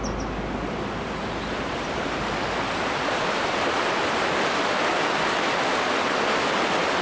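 A steady rushing noise that slowly grows louder.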